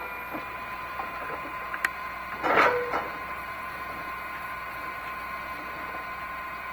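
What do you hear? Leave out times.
Electric motor of a chimney-inspection camera rig running at a steady whine while the camera is hauled back up the flue, with scattered knocks and scrapes as the camera head bumps the flue walls.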